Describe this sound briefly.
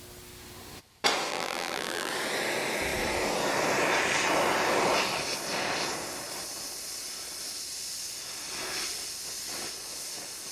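Oxy-acetylene torch flame fuse-welding a steel plate into the square knockout of a steel disc blade.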